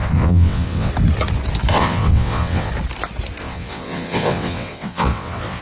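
Chunks of chalk being pried off a crumbling chalk cliff face by gloved hands, breaking away and clattering down the rock in scattered clicks and knocks.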